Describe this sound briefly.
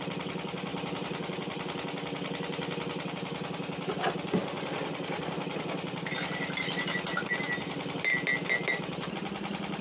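Small single-acting model steam engine running steadily with a fast, even beat as it drives a model pump-jack.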